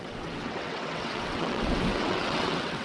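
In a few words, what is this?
sea waves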